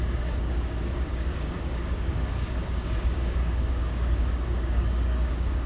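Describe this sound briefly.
Steady low rumble inside an NJ Transit Multilevel passenger coach running at speed, with a few faint ticks over it.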